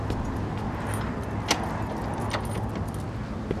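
Keys jangling at a front door with light metallic clicks, one sharper click a little before halfway, over a low steady background hum.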